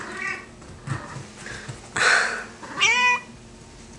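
A house cat meowing several times, the clearest a rising meow about three seconds in.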